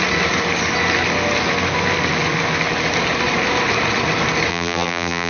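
Steady background ambience with a low, even mechanical hum and no distinct events.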